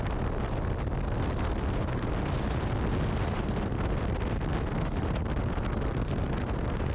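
Wind buffeting the microphone as a bass boat runs fast across choppy water, with the outboard motor and rushing water underneath in a loud, steady rush.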